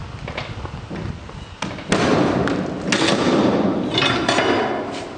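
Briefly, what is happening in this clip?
Steel chains clanking and rattling as a chain load binder is levered tight with a cheater bar to secure a steel coil on a flatbed.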